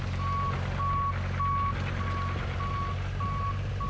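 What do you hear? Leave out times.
JCB 8018 mini excavator's diesel engine running steadily.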